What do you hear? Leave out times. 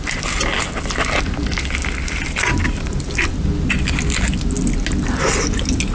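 Close-miked crackling and snapping of air-fried lobster tail and king crab leg shell being pulled and worked apart by hand.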